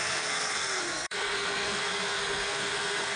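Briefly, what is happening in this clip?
Power drill running steadily at about 550 RPM, driving an impeller in a water tank: a steady motor whine over water churning.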